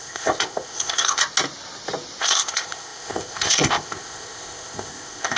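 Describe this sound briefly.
Socket ratchet wrench clicking in about six short bursts while a nut is run down onto a bolt.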